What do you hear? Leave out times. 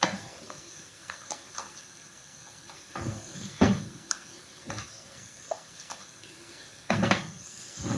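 Metal ladle stirring thin crêpe batter in a plastic bowl: faint, scattered taps and swishes of the ladle against the bowl.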